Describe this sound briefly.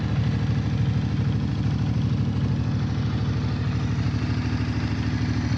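Ducati Multistrada 1260 Enduro's 1262 cc Testastretta DVT V-twin engine idling steadily.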